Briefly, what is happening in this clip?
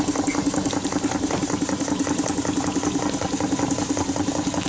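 Bassett-Lowke live-steam donkey engine running steadily, its small single cylinder turning the flywheel and puffing exhaust steam in a fast, even rhythm over a constant hiss.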